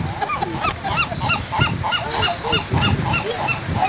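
Birds calling in a rapid run of short, repeated calls, about five a second, some overlapping as if from several birds.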